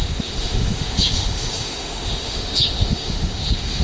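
A bird calling: short high chirps that fall in pitch, heard clearly twice, with fainter chirps between. Under them runs an uneven low rumble of wind buffeting the microphone.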